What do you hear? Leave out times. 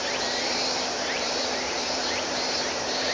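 Outdoor ambience of insects chirping in repeated short bursts of rapid high pulses, over a steady low hum.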